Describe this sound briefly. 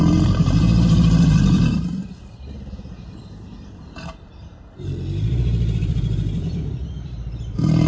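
Alligator bellowing.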